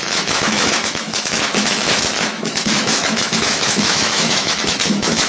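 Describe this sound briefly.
A long string of firecrackers going off, a rapid, unbroken stream of sharp cracks.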